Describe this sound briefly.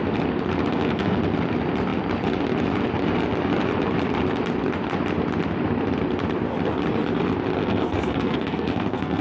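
A large fireworks display: a dense, continuous run of overlapping bangs and crackles.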